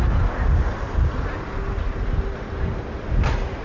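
City street ambience: a low traffic rumble with wind buffeting the microphone in uneven gusts. A faint steady hum sounds in the middle, and a brief sharp noise comes near the end.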